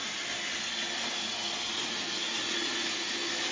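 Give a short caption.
N-scale model railbus running on the layout track.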